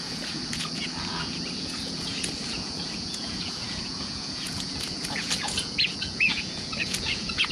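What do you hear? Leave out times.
Hens and half-grown chicks feeding on lettuce and papaya scraps.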